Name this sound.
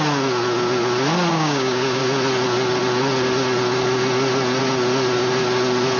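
lawnmower engine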